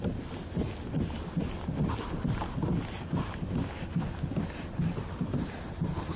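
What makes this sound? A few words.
kayak paddling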